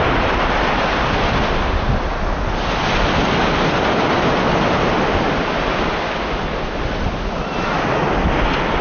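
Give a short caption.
Sea waves breaking and washing over a pebble shore.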